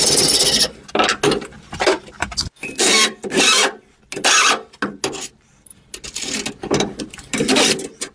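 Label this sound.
hacksaw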